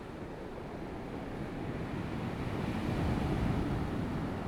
Sound of the waves
Binaural recordings
Zoom H4n+ Soundman OKM II + Rode NT4
Hualien County, Hualian City, 花蓮北濱外環道, 24 February 2014